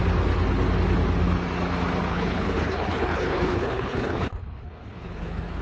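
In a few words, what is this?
diesel engine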